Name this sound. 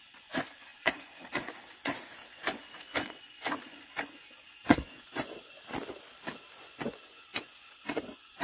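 knocking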